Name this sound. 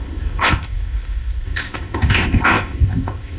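mower handle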